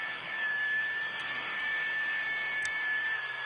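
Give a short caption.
Shortwave receiver audio on the 60-metre FT8 frequency: an even band hiss.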